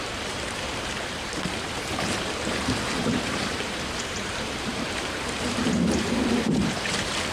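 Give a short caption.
Plastic workman's barrier fence being hauled out of a canal onto the stone edge: water splashing and dripping off it, with scattered knocks and clatters.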